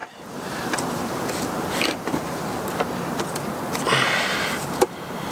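Light clicks and knocks as a rigid solar panel on plastic corner brackets is handled and set down on a van's metal roof, over steady outdoor background noise, with a brief hiss about four seconds in.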